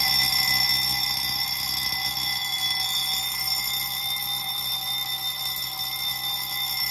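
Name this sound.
fire alarm bell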